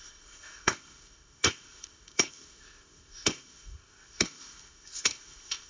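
Baseball bat repeatedly striking a pumpkin on grass: about seven sharp whacks, a little under a second apart.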